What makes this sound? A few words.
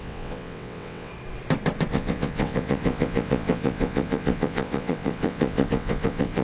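seasoning shaker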